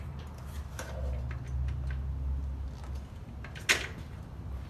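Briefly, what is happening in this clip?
Scattered knocks and clunks as a Harley-Davidson Road King's rear wheel is jiggled and worked by hand out of the swingarm after the axle is pulled, metal and rubber parts bumping against each other.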